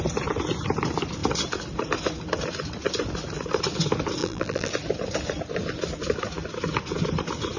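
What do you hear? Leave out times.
Hooves of a three-horse team pulling a carriage uphill on a dirt track, a steady, busy clatter of hoofbeats mixed with the rattle of the carriage over the ground.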